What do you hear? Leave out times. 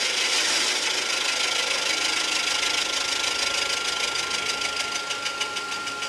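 Rottler F90Y CNC machining center end-milling an engine block's deck around a water hole.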